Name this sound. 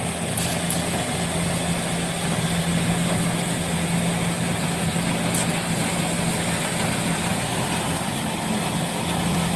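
combine harvester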